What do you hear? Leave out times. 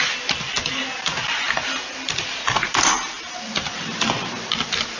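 Typing on a computer keyboard: irregular key clicks.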